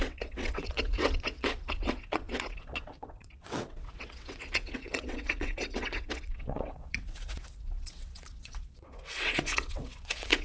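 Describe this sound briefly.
Close-miked crunching and chewing of crispy fried chicken coated in cheese sauce: dense, crackly crunches that come in louder clusters as each mouthful is broken down.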